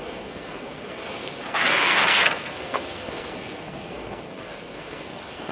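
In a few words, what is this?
skiing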